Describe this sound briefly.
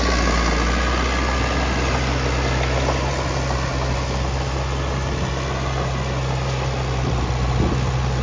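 Komatsu D20P bulldozer's diesel engine running steadily.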